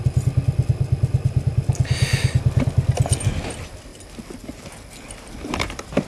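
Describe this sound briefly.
Honda C50 moped's small single-cylinder four-stroke engine idling with a fast, even putter.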